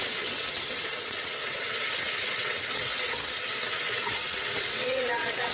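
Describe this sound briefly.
Curry leaves and rampe sizzling in hot oil with mustard seeds, urad dal and fenugreek in an aluminium pressure-cooker pot, stirred with a spoon that scrapes the pot: the tempering stage of a curry.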